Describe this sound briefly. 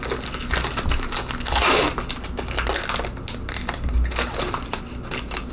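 Foil Pokémon booster-pack wrappers crinkling and being torn open, in scattered bursts.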